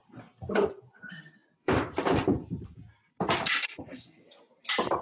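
Kitchen cupboard doors and kitchenware banging during tidying up: about five separate knocks and clatters over a few seconds, picked up over a video call.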